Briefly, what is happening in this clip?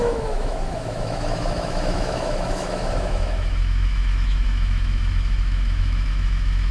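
John Deere 3350 tractor's six-cylinder diesel engine running, heard from inside the cab.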